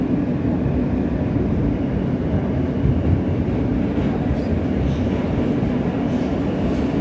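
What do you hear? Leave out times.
Inside a New York subway car.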